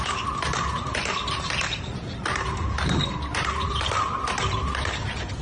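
Speedball rackets striking the tethered ball in a fast rally, sharp clicks about two to three a second, with a faint high steady hum between several strokes.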